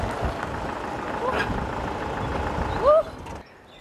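A Citroën minivan driving slowly over gravel: engine running and tyres crunching on the stones, with two short rising voice calls, the second and louder one about three seconds in. The sound cuts off suddenly just after.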